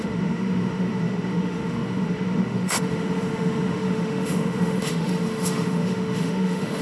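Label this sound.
water tap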